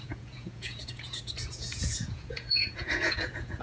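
Hookah hose's ice-pack tube being twisted and unscrewed by hand: scraping and rubbing of the threaded parts, with a sharp squeaky click about two and three-quarter seconds in, over a low steady hum.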